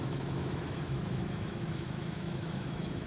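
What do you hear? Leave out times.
Street traffic: a steady engine hum from motor vehicles running nearby, with a constant traffic noise under it.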